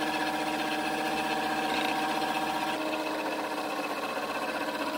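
Vertical milling machine cutting a 6061 aluminium block, its spindle and end mill running at a steady whine. The whine changes about three seconds in as another pass begins.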